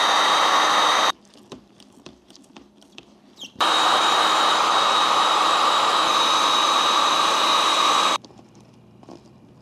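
Electric heat gun (Seekone) blowing hot air with a steady fan rush and a thin high whine, aimed at a helmet's chin camera mount to soften its adhesive. It runs for about a second and a half, stops abruptly, and runs again from about three and a half seconds in until it cuts off near the end, with faint clicks of handling the plastic mount in the quiet gaps.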